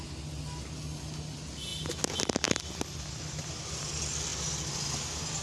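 A quick cluster of sharp metallic clicks and knocks about two seconds in, as the clutch hose fitting is worked onto the clutch master cylinder under the dashboard, over a steady low hum.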